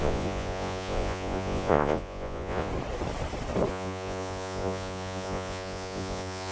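Wind buffeting the microphone in uneven gusts, the strongest about two seconds in, over a steady low rumble and rush of water from a vessel under way.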